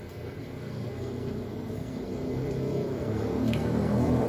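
A low motor rumble, growing steadily louder, with a single light click about three and a half seconds in.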